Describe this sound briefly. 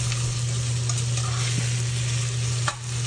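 Sliced onions sizzling in hot oil in a stainless steel pressure-cooker pot while a metal spoon stirs them, scraping and clicking against the pot, with a steady low hum underneath.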